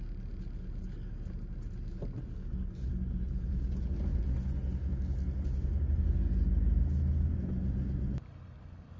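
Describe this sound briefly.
A Toyota LandCruiser 76 Series driving slowly over a rough dirt track, heard from inside the cab: a steady low engine drone with scattered knocks and rattles from the body and loose gear.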